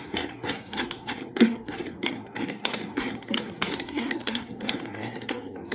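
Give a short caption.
Black+Decker hammer drill's 13 mm keyed chuck being turned by hand to close its jaws on a metal drill bit.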